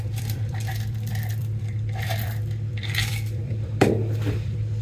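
Sprinkles shaken from a container and scattered onto chocolate-coated cookies in short rattling bursts, with one sharper click about four seconds in, over a steady low hum.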